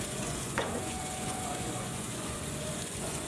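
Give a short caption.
Meat sizzling on the mesh of a tabletop yakiniku grill: a steady hiss.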